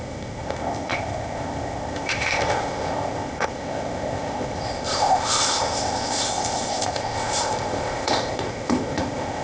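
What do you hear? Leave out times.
Sharp clicks and knocks against a plastic blender beaker as eggs go in and are stirred with a utensil.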